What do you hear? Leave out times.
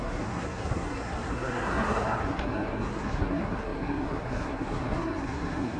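Wind rushing over the microphone of a camera on a moving bicycle, with steady road noise.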